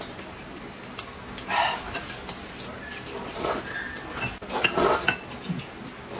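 Noodle eating with chopsticks and a spoon: several slurps, the loudest about four and a half seconds in, among light clinks of a metal spoon on a glass cup and chopsticks on porcelain bowls.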